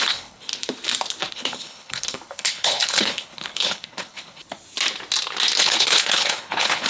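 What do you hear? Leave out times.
Plastic protective wrap crinkling and crackling in bursts as it is peeled off an iMac's screen.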